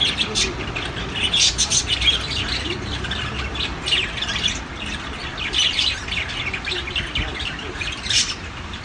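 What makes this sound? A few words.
bird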